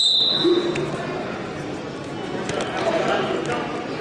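A referee's whistle blows one short, shrill blast at the start, restarting the wrestlers from neutral. After it come gym crowd voices and a few scattered thuds on the mat.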